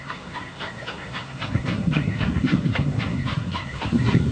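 Norfolk & Western 611, a 4-8-4 steam locomotive, working slowly toward the listener, its exhaust chuffing about five times a second over a low rumble.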